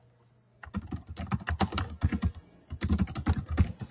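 Fast typing on a computer keyboard: two quick runs of keystrokes, the first starting about a second in and the second about three seconds in, with a short pause between.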